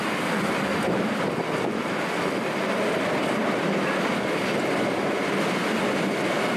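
Two coupled DB class 407 ICE 3 high-speed trainsets approaching at low speed over station pointwork: a steady rushing rolling noise with a faint low hum that grows gradually louder as they draw near.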